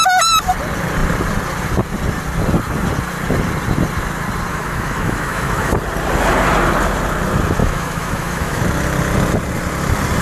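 Wind buffeting the microphone: a steady low rumble that rises and falls in gusts.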